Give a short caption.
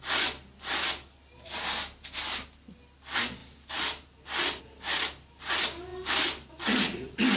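Sheep's wool being carded by hand between two wire-toothed carding paddles.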